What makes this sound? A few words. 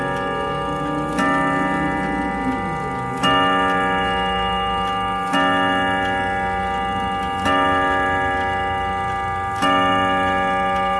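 wall clock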